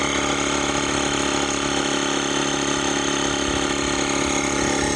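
YANTU dual-cylinder cordless tire inflator running steadily as it pumps air into a car tire, a constant mechanical hum.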